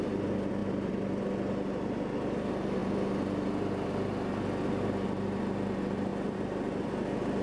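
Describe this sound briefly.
Troy-Bilt Bronco riding mower's 18.5 hp Briggs & Stratton engine running steadily as the mower drives forward. Under load, the engine surges a little.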